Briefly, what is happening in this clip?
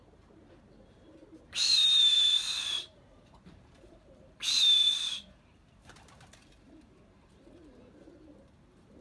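Domestic pigeons cooing faintly and steadily.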